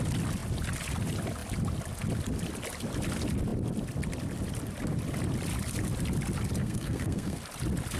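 A cast net being dragged through shallow pond water toward the bank, the water splashing and sloshing continuously, with wind buffeting the microphone.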